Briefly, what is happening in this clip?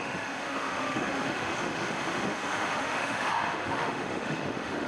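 Liebherr R984C long-reach demolition excavator breaking concrete.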